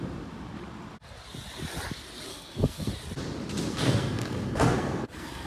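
Surf skateboard wheels rolling and carving across a skatepark bowl, with a few hard thumps from the board, the loudest about two and a half seconds in. The sound cuts off abruptly twice.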